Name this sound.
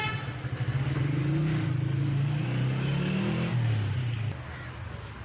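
motor vehicle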